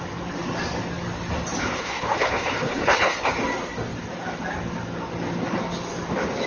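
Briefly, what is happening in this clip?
Electric commuter train running, heard from inside the carriage: a steady rumble of wheels on rail under a low hum.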